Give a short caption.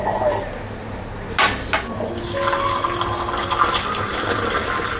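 Hot milky chai poured from a steel saucepan into ceramic cups: a steady trickling, splashing stream of liquid.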